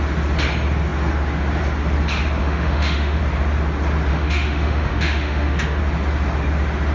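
Steady low hum of workshop machinery, with about seven sharp metallic clinks at irregular intervals as steel mould parts and tools knock together, the loudest about five and a half seconds in.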